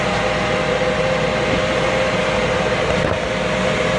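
Ninja Foodi XL Grill running its fan and heater while preheating in air-fry mode: a steady hum with a faint steady tone. A brief double knock about three seconds in.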